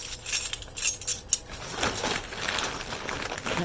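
Metal flatware (spoons and forks) clinking together as the pieces are handled, several sharp clinks in the first second and a half, followed by softer rustling of wrapping.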